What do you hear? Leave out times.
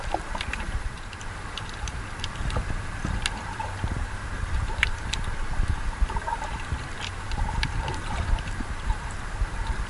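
Underwater sound picked up by a camera in the sea: a steady, muffled low rumble of moving water with scattered sharp clicks and crackles throughout.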